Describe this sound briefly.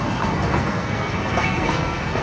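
Matheran Hill Railway's narrow-gauge toy train running along its track, heard from inside a moving carriage: a steady running noise of the carriages with occasional faint clicks from the wheels.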